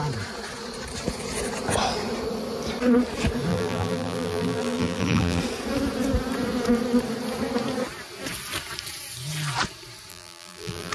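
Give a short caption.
Wild honeybees buzzing close by in a steady drone.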